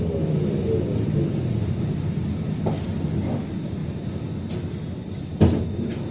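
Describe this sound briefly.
Translohr rubber-tyred tram's electric traction drive whining downward in pitch as the tram brakes to a stop, heard from inside the car. A steady low rumble follows.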